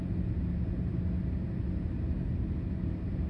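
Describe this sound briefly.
Steady cabin noise of a Boeing 787-8 airliner in flight on its approach: an even low rumble of engines and airflow, with a faint steady hum running through it.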